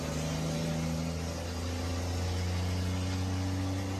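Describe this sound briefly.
Truck engine and road noise heard from inside the cab while driving on a highway.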